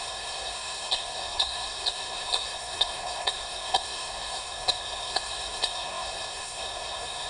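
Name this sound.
spirit box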